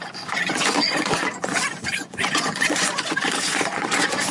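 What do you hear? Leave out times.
Handling noises: irregular clicks and knocks as the plastic drawers of a rolling storage trolley are pulled open and the things inside knock together.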